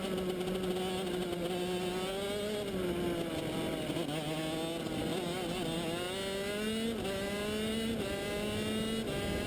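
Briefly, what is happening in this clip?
125 cc shifter kart's two-stroke engine at racing speed, heard from onboard: its pitch climbs under acceleration and drops again and again as it brakes and shifts down for corners.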